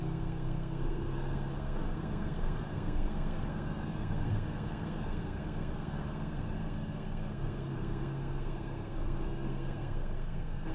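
John Deere 6430 tractor's turbo diesel engine running under way, heard close from the bonnet. The engine note steps up about half a second in and drops back about seven and a half seconds in as the revs change, with a short click and a falling tone near the end.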